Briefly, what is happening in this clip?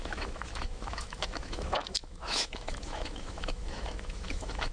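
Close-miked eating sounds: chewing mouthfuls of rice and saucy food, with wooden chopsticks clicking and scraping against a plastic takeout box at irregular moments.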